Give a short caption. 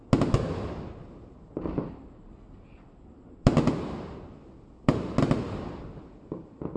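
Aerial firework shells bursting overhead.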